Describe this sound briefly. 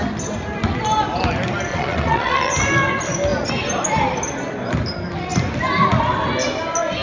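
A basketball dribbled on a hardwood gym floor, with repeated bounces, under indistinct voices of players and spectators echoing in the gym.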